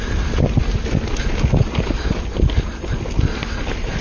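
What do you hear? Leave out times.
Mountain bike riding fast down dirt singletrack.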